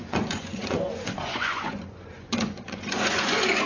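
A curtain being pulled open by hand along its track, the runners sliding and rattling in an uneven run with many small clicks.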